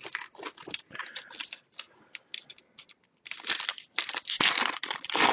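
Foil trading-card pack wrapper crinkling and tearing in the hands as it is ripped open, in short crackly bursts that grow denser and louder about three and a half seconds in.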